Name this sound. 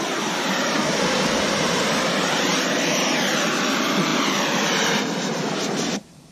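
cutting torch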